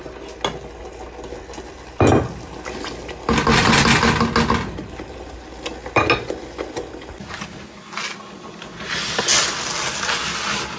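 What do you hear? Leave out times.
Tomato sauce sizzling over fried onions and garlic in a pot while a wooden spatula stirs and scrapes against it, with a few sharp knocks of the spatula on the pot and several louder spells of scraping and stirring.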